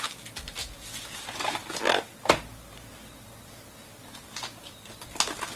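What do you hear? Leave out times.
Clear plastic shrink-wrap crinkling and tearing as it is stripped off cardboard trading-card boxes. The boxes are handled and set down, giving irregular crackles and a few sharp taps.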